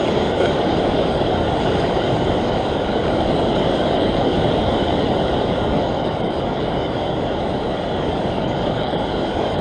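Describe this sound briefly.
Ocean surf breaking and washing over coastal rocks, a steady wash of noise without pauses.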